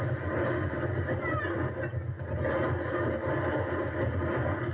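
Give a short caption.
Wheels of a carrilana gravity-racing cart rolling fast down asphalt, a steady loud rumble with rushing air, heard through a TV's speaker.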